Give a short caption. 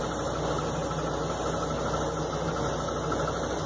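Crawler-mounted anchor drilling rig running steadily while drilling with casing and rod: its engine and hydraulics give a loud, even drone with no breaks.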